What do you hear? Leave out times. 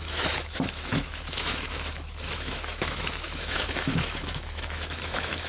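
Thin clear plastic bags crinkling and rustling as they are rummaged through and shifted about, with a couple of sharper taps.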